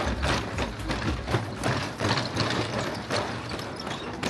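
Footsteps knocking on the loose wooden planks of a swaying suspension footbridge, the boards clattering in a walking rhythm of about two to three knocks a second, over a steady low rumble.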